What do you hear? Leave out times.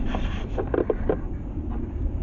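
Wind rumbling on the microphone, a steady low buffeting.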